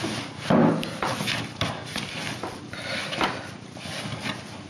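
Hands kneading and rolling castagnole dough on a wooden board: soft rubbing with a few light knocks, and one loud thump just under a second in as the dough or a hand hits the board.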